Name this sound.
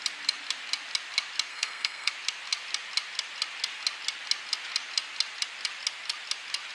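kitchen timer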